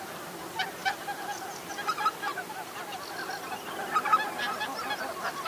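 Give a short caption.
A large flock of geese calling all the time: a dense chorus of overlapping honks, with single louder calls standing out now and then.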